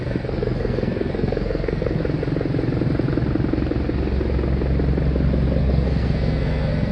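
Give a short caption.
Helicopter engine and rotor running with a rapid pulsing chop.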